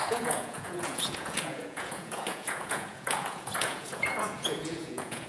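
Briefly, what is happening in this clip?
Table tennis rallies: the ball clicking off the paddles and the table in quick back-and-forth strokes, with pauses between points. Indistinct voices run underneath.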